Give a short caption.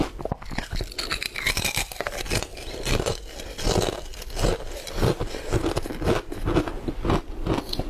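Frozen matcha ice discs being bitten and chewed close to a lapel microphone: a continuous run of sharp, rapid cracks and crunches as the ice breaks between the teeth.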